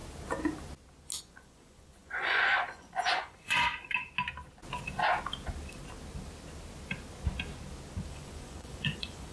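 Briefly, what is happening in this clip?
A spatula stirring melted chocolate in a glass bowl, scraping and tapping against the glass in scattered small clicks.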